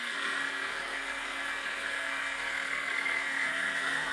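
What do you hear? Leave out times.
Cordless mini reciprocating saw.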